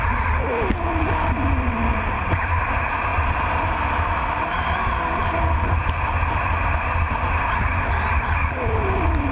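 Onboard sound of an HPI Blitz RC short-course truck running fast over a wet, muddy dirt track: a steady rushing of motor and tyres through mud, with the motor's pitch gliding up and down as it speeds up and slows. It cuts off suddenly near the end.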